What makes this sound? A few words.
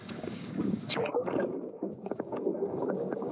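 water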